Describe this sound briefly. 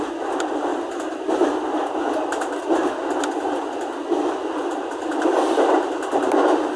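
Running noise of an E231 series electric commuter train heard inside the passenger cabin.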